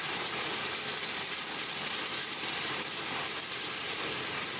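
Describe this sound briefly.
Case sugarcane harvester cutting cane: its engine and chopping machinery run steadily in a dense, noisy din, with cane billets pouring from the elevator into the trailer running alongside.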